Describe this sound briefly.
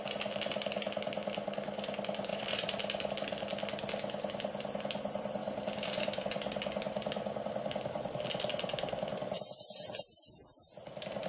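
Wilesco vertical-boiler model steam engine running steadily with a fast, even hum.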